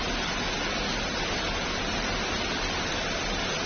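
Steady, even hiss of background noise, with a few faint clicks.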